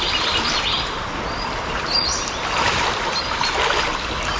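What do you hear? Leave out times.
A river flowing steadily.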